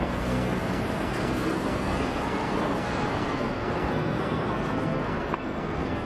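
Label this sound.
terminal ambience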